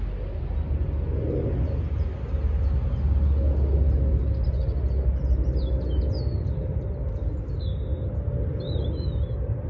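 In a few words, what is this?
bird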